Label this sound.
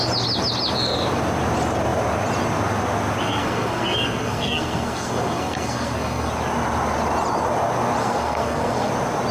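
bird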